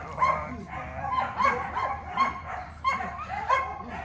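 A dog barking repeatedly, short pitched barks about two a second.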